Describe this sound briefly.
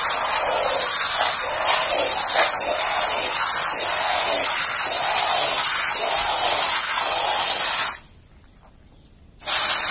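Foam sprayer hissing steadily as it lays soapy foam over a wet carpet.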